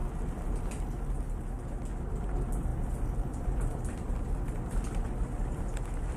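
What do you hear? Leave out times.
Front-loading washing machine running with a steady low rumble, mixed with steady rain falling and scattered small ticks of drops.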